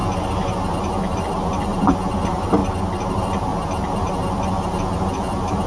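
Steady low rumble of a car driving, with two short clicks about two and two and a half seconds in.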